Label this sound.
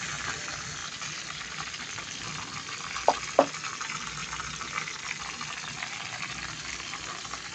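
frying food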